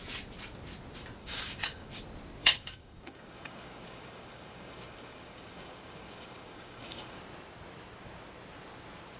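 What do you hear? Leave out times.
Metal hand tools clicking and clinking against a bicycle's rear axle fittings, in scattered taps.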